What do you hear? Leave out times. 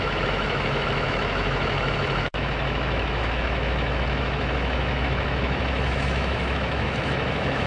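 Heavy diesel engines of the emergency vehicles idling steadily, a continuous low hum with broad engine noise over it.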